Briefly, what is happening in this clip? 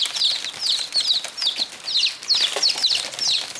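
A brood of baby chickens peeping constantly: many short, high, falling chirps that overlap without a break. Scattered sharp taps and clicks run underneath.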